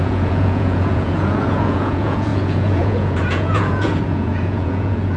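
Diesel engine of a motor grader running steadily with a constant low hum while the machine grades a dirt road. A few short, high, sliding squeaks sound over it around the middle.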